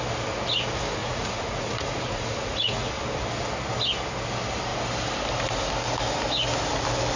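Outdoor ambience with a steady low hum. Short high chirps come every second or two, and a few sharp clicks sound between them.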